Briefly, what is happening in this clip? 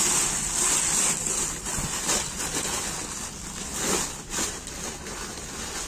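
Crinkling of clear plastic packaging and rustling of cloth as dupattas are handled and unwrapped.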